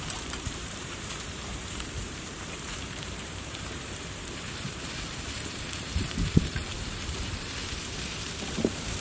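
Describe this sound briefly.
Steady patter of rain falling.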